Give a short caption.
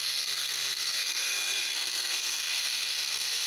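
Aldi Ferrex 40-volt cordless angle grinder with a disc fitted, running free with no load in a steady high whine.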